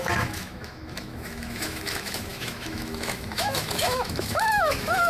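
Boerboel × Presa Canario puppies whimpering: about five short, high whines that rise and fall, starting about three and a half seconds in. Before them, a few loud knocks and rustles open the sound.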